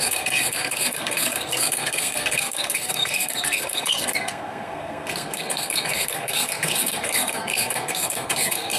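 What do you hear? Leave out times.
Machinery running with a steady, dense metallic clatter of rapid clicks.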